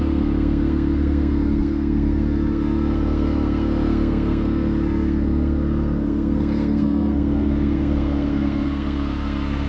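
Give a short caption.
CFmoto CForce 450L ATV's single-cylinder engine running steadily while riding, heard from the passenger seat.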